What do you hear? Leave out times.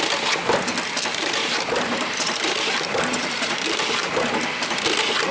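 Wood-strip gluing press line running.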